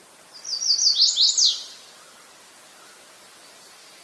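A songbird sings one short phrase of six or seven quick notes, each sliding down in pitch, the later ones louder and sweeping lower, lasting about a second. A faint steady background hiss runs underneath.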